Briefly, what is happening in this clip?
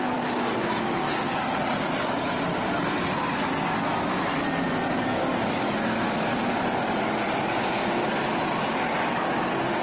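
Hobby stock race cars racing on a dirt oval: the engines of the field run together in a loud, steady drone.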